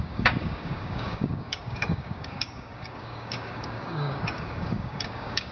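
Wrench on the crankshaft pulley center bolt of a Toyota 1ZZ-FE engine being turned by hand: a handful of sharp, irregular metallic clicks and taps over a steady low hum. The engine is free to turn, so the bolt spins with it instead of tightening.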